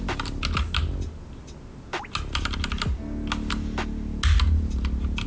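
Computer keyboard typing: irregular keystrokes entering vim editing commands, with one much louder key strike about four seconds in.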